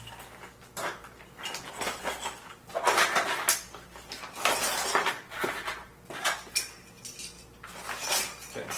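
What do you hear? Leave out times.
Clear plastic zip-lock bag crinkling and rustling as it is handled and closed, with small hard plastic pieces clicking against each other and the table now and then.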